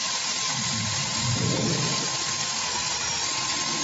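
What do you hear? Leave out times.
Electric drill running steadily at speed with a constant whine, spinning a sandal-foam fishing-float blank while sandpaper wrapped on a PVC pipe is pressed against it to shape it.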